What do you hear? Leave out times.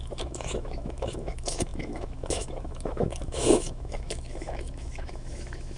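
Close-miked biting and chewing of a Pizza Hut pizza slice dipped in ranch.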